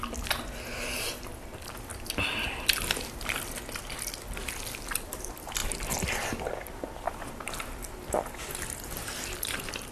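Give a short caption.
Close-miked chewing and wet mouth-smacking of someone eating rice and meat curry by hand, with many small clicks.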